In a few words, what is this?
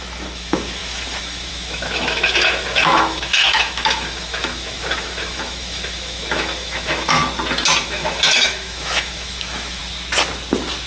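metal clinks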